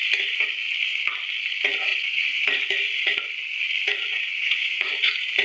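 Onions, whole spices and cashews sizzling in mustard oil in a steel kadhai, a steady hiss, while a spatula stirs them with short scraping strokes against the pan roughly twice a second.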